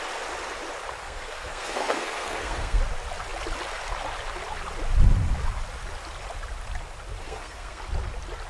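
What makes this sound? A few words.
sea waves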